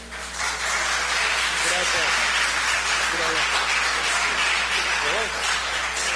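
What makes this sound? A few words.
applause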